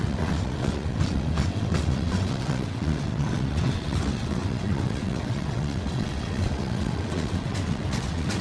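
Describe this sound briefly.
Canadian Pacific freight train's boxcars and tank cars rolling past, a steady rumble with wheels clicking over rail joints.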